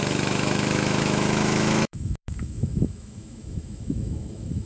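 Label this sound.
lawn mower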